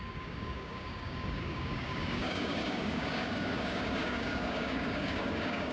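Four-engine Airbus A380 airliner taking off at full thrust: loud, steady jet engine noise that swells slightly about two seconds in as the plane climbs away.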